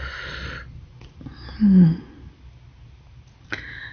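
A breathy exhale, then a brief low hum from a person about two seconds in, the loudest sound here. Near the end comes a small sharp click as fingers work the pin of a metal brooch.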